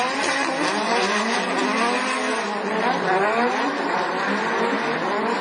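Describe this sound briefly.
Several drift cars sliding in tandem, their engines revving up and down over and over at high rpm, with tyre squeal and skidding.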